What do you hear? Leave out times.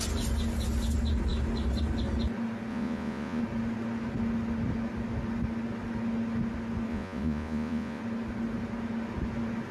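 Steady machine-like hum with one constant low tone.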